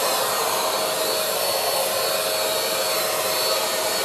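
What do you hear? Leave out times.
Wagner handheld electric spray gun running steadily, its motor giving a high whine over a rush of air as it blows air across a canvas print.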